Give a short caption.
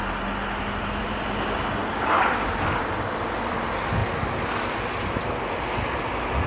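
Distant GE C36-7i diesel-electric locomotives running under power as they pull away, a low steady drone.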